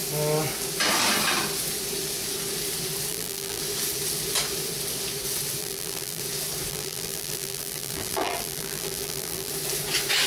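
Liver searing in a frying pan, sizzling steadily, with a few clinks and knocks of pans and utensils.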